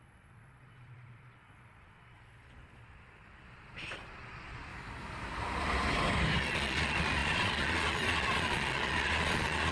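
A Virgin Class 390 Pendolino express passing through the station at speed without stopping: a rush of wheel and rail noise that builds over the first half and is loudest for the last five seconds as the carriages go by. There is a sharp click about three and a half seconds in.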